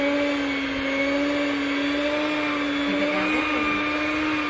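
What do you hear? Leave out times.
Electric hand mixer running steadily with its beaters in brownie batter in a glass bowl.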